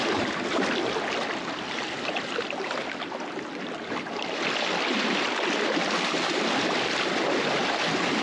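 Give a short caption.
Small sea waves lapping and washing against rocks at the water's edge.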